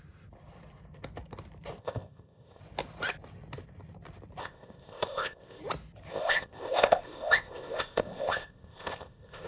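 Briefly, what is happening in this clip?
Toy packaging being opened and handled by hand.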